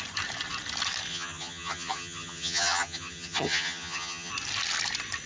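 A hand swishing through a bowl of water full of live snails and scooping them up: short splashes of water, with sharp clicks of shells knocking together and against the bowl.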